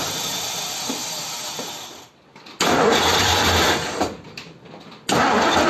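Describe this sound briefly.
Starter cranking a 1957 Ford Thunderbird's Y-block V8 in three bouts.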